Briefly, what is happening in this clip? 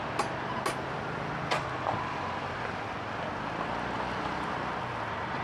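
Steady hum of distant road traffic, with sharp knocks cutting through it: a few scattered ones.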